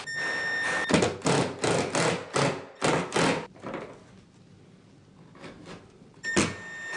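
Cordless impact driver driving long wood screws through a door hinge into the casing: a high motor whine for about a second, then a run of short bursts as the screw is driven home. After a pause the whine and bursts start again near the end on the next screw.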